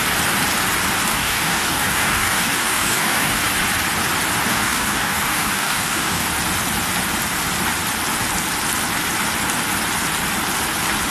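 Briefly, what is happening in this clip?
Heavy rain falling steadily, a continuous even hiss.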